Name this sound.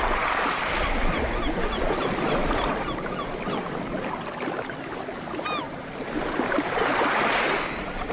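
ocean waves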